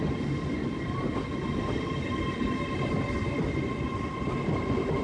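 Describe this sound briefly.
LNER Azuma high-speed train pulling away from a platform and accelerating past: a steady rumble with several whining tones from the traction equipment, one rising in pitch as it picks up speed.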